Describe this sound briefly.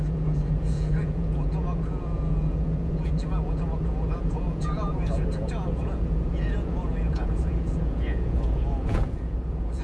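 Steady engine and road rumble inside a 1-ton truck's cab at highway speed.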